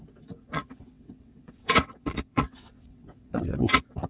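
Light, scattered clicks and taps of a plastic remote-control housing and its circuit board being handled and fitted together, the sharpest tap about two seconds in. A short muffled rustle comes just before the end.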